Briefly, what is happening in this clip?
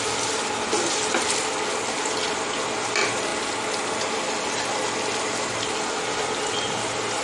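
Sliced onions, garlic cloves and bay leaves sizzling steadily in hot oil in a pan, with a few sharp taps of the spatula against the pan.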